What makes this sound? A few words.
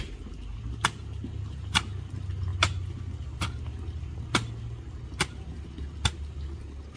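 hoe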